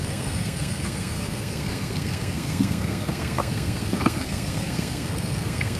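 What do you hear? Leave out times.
Steady low outdoor rumble.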